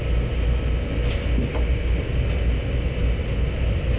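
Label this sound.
machinery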